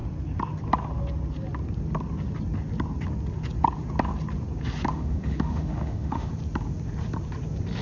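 Small rubber handball being slapped by hand and smacking off a concrete wall and court in a rally: a string of sharp knocks, the loudest about a second in and around four seconds, with sneaker footsteps on concrete and a steady low hum beneath.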